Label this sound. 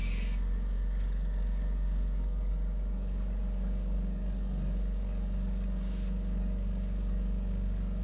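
boat motor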